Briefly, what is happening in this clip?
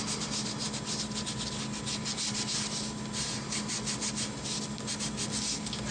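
Wax crayon rubbing back and forth on paper as an area is coloured in, a continuous scratchy sound of quick strokes. A few sharp clicks come through it, over a steady low hum.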